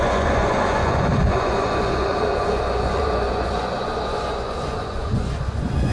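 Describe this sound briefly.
Sustained high metallic squealing tones held at several pitches over a low rumble.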